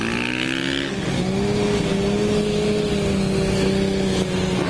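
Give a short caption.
Several motorcycle engines running and revving at speed, the pitch rising and falling with the throttle, over wind rushing past a helmet-mounted microphone. The sound changes abruptly a few times where the footage is cut.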